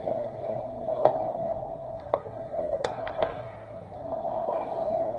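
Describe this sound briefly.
Pickup ice hockey play.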